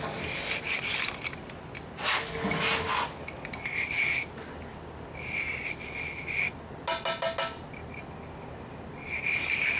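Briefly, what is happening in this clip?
A bronze bore brush on a brass rod is scrubbed back and forth in the chambers of an 1851 Navy revolver's steel cylinder, in several short bouts.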